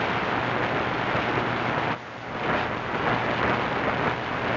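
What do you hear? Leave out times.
Static hiss and crackle from an AM radio tuned to a distant medium-wave station on 1490 kHz, with no programme coming through, over a faint steady low hum.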